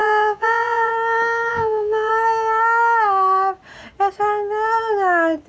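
A woman singing unaccompanied: a short note, then a long high note held for about three seconds, then after a brief break a few shorter notes, with the pitch sliding down near the end.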